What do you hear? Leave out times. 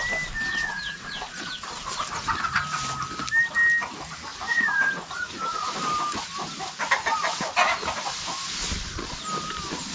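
Chickens calling and clucking: a steady run of short, held calls that step up and down in pitch, mixed with clucks.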